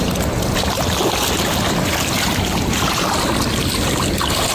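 Shallow seawater lapping and trickling over sand and rocks, with wind rumbling on the microphone.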